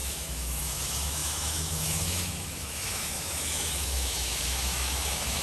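Garden hose running, water jetting from the open hose end into loose soil with a steady hiss that starts and stops abruptly.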